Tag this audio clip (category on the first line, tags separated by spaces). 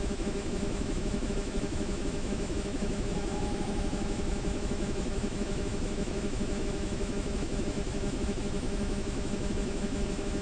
Soundscapes > Nature
phenological-recording data-to-sound natural-soundscape nature modified-soundscape weather-data soundscape artistic-intervention sound-installation alice-holt-forest Dendrophone raspberry-pi field-recording